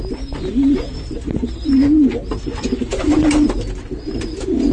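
Homing pigeon cooing: a run of low, wavering coos about a second apart, with a few light knocks in between.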